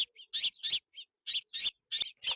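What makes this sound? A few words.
songbird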